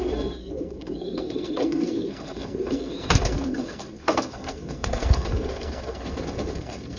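French meat pigeons cooing, with a few sharp knocks near the middle.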